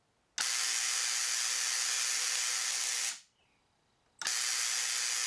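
Tesla coil firing twice: a loud, buzzing hiss of sparks over a steady low hum. The first run starts about half a second in and lasts nearly three seconds; the second starts about a second later and is still going at the end.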